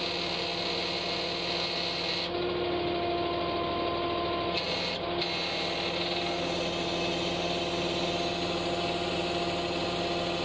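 Truck-mounted knuckle-boom crane's hydraulic system running on the truck's engine, a steady mechanical hum with a whine that shifts in pitch about two and a half seconds in and again about halfway through as the boom is worked under a heavy load.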